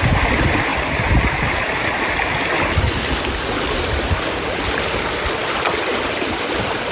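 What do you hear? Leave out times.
Steady rushing of a shallow river flowing over stones.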